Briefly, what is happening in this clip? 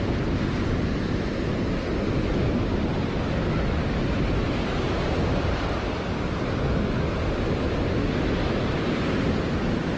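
Small surf breaking and washing up a sandy beach in a steady, rushing wash, with wind buffeting the microphone.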